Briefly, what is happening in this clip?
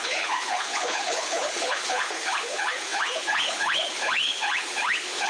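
Guinea pigs squeaking.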